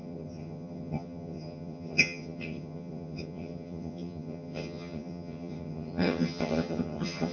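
A single sharp click, then a quick run of about a dozen light knocks and rattles lasting a little over two seconds.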